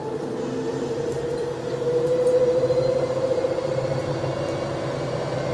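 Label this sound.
washing machine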